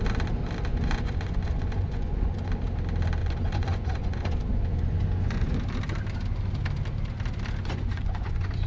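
Car driving slowly, heard from inside the cabin: a steady low drone with a dense crackle of clicks on the microphone.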